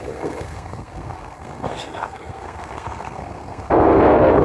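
Noise of riding a touring bicycle with the camera running: a low wind rumble on the microphone, then about four seconds in a sudden, much louder steady rushing noise.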